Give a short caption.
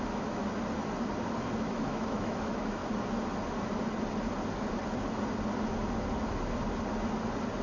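Steady in-cabin driving noise of a Daihatsu Rocky 4WD on a packed-snow road: tyre and road noise mixed with a low drone from the 1.0-litre turbo three-cylinder engine, unchanging throughout.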